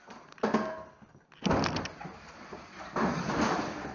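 Snowmobile on a wheeled dolly being rolled off a wooden elevator platform: two loud knocks about a second apart as the dolly bumps over the platform, then a rolling, rattling rumble across the concrete floor.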